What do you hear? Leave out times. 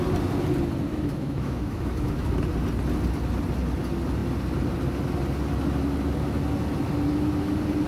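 Ashok Leyland bus's diesel engine and drivetrain running under way over road noise.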